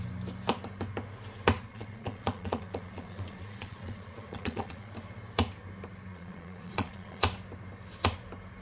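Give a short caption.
A blade chopping and mashing blocks of frozen acrylic paint on a hard surface.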